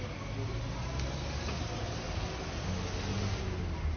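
Steady low background rumble with a couple of faint light clicks about a second in.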